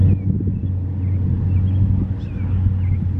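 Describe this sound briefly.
Canadian Pacific GE AC4400CWM diesel locomotive, with its 16-cylinder FDL prime mover, approaching at the head of a freight train.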